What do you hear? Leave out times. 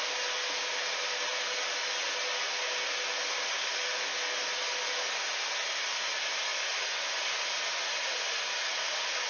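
Hoover front-loading washing machine running on a 30 °C wash: a steady, even whirring hiss that holds at one level throughout.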